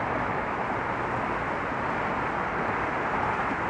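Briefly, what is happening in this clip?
Steady hiss of road traffic, cars passing continuously with no single vehicle standing out.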